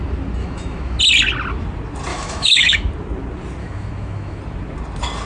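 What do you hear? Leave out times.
Budgerigar calling.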